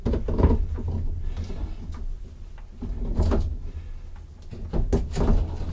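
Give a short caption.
Irregular knocks, clunks and rustling as a washing-machine hose fitting is handled and threaded onto the water supply valve behind the machine and snugged up.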